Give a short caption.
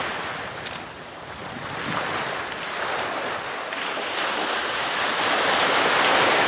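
Sea waves washing ashore.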